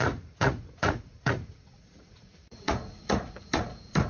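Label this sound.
tool blows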